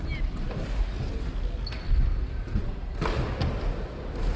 Skatepark, Stvanice Island
Stvanice Skatepark has a history dating to 1993, since that time it has became recognised not only in the Czech Republic In the world as well. This park is namely very modern and hosts prestigious competitions such as the Mystic Sk8 Cup.
11 June 2011